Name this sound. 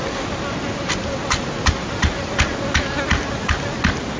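tapping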